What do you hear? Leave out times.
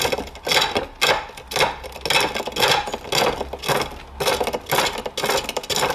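Hook tool of O1 tool steel cutting a wooden bowl blank on a pole lathe, a rhythmic run of scraping cuts as the work spins back and forth with each treadle stroke.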